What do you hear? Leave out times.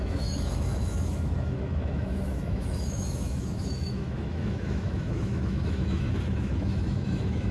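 Freight train rolling past close by, with a steady rumble and clatter of car wheels on the rails.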